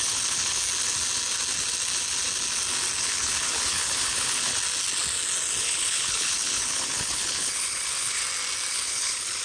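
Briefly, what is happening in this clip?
Electric motor and gear drivetrain of a radio-controlled scale truck whining as it drives, with pitched whines that shift with speed over a steady hiss.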